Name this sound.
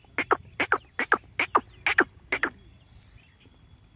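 clicks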